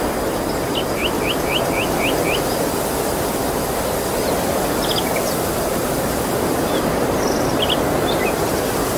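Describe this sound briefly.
Steady outdoor wind rush across an open field.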